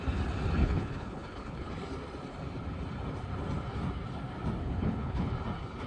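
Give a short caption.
Steam-hauled heritage passenger train running along the line: a steady rumble with wheels clicking over the rail joints.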